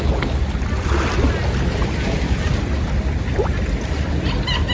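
A steady low rumble out on open water, with a few short high chirps about four and a half seconds in.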